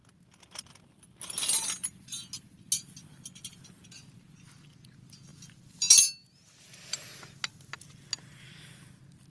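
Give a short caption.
Steel T-handle socket wrenches clinking and clattering against each other and on the bolts of a mud-caked hand-tractor gearbox casing being taken apart.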